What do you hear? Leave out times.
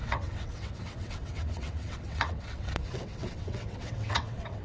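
A small stiff-bristled brush scrubbing greasy metal around a car's engine mount: scratchy back-and-forth strokes with light clicks of bristles and brush against metal.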